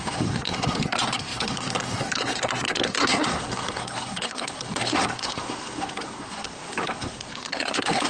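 Intermittent rustling and light rattling of a wire cage and the plastic sheet over it as hands push food through the bars, in short irregular bursts.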